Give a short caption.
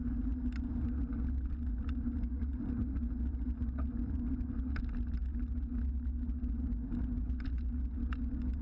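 Steady rumble of wind and road noise on a bicycle's handlebar-mounted camera while riding beside city traffic, with scattered light clicks.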